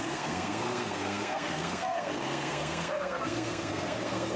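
Nissan Patrol 4x4's engine revving hard in repeated surges as it crawls over rough off-road ground, the pitch rising and falling about four times.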